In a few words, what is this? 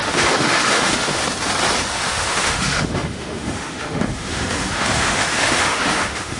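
wind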